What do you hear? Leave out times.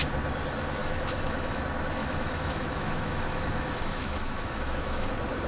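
A Scania heavy truck's engine running steadily, heard from inside the cab as the truck drives along.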